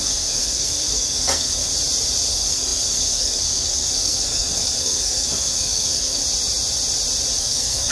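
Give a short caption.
A steady high-pitched hiss, with a few faint clicks.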